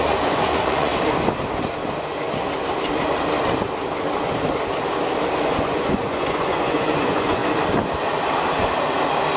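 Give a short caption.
WDM-3A ALCO diesel locomotive passing under power. Its deep engine exhaust drone builds as it approaches and passes.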